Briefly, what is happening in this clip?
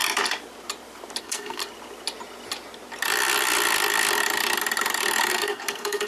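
Hubert Herr Black Forest cuckoo clock being wound by hand: three long pulls on the weight chains, each a rapid ratcheting rattle as the chain runs over its sprocket and the pine-cone weight rises, with scattered quieter clicks between the pulls.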